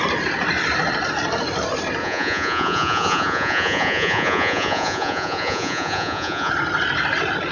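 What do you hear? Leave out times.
Combine harvester running as it cuts and threshes standing rice: a steady engine and rattling machinery, with a higher whine that drifts up and down in pitch.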